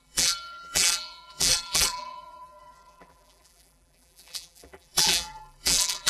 sword against sword
Swords clashing in a fight. Pure clashing sounds, created with a bastard sword (one-hand-and-a-half, forged for exhibition-fights) and a sharpening steel. Recorded on Zoom H2.
battle, clashing, combat, fight, fighting, knight, medieval, sword